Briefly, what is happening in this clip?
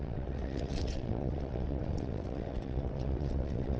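Wind rushing over the onboard camera's microphone, mixed with the rumble of a Mondraker Panzer fat bike's wide tyres rolling over a gravel dirt road. A few light clicks of stones or bike parts cut through now and then.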